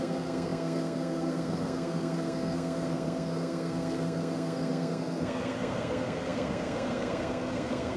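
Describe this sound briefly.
John Deere 9500 combine's diesel engine and machinery running steadily.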